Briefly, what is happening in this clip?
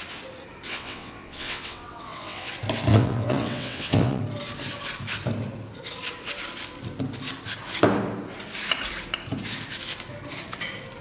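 Scored watermelon flesh being cut and scraped off the rind in a series of short, wet scraping strokes.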